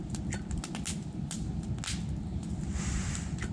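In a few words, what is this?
lighter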